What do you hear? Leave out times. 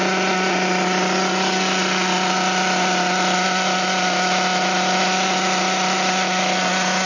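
HPI Trophy Truggy's 4.6 cc nitro glow engine running steadily at a constant high-pitched buzz with the truck standing still. The brand-new engine is being run in.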